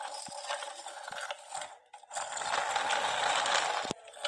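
Plastic wheels of a toy truck rolling and rattling over a hard stone floor as it is pushed along by hand, in two stretches of about two seconds each with a short break between.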